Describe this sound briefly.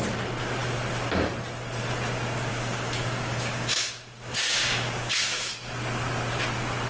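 Clunks and knocks of a Ford A4LD automatic transmission case and its parts being handled and turned on a workbench: about nine separate knocks.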